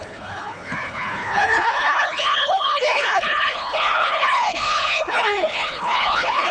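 Football spectators and sideline players yelling and cheering during a running play, many voices overlapping in rising and falling shouts with no pause.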